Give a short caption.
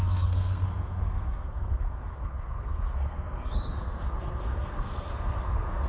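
Wind rumbling on the microphone.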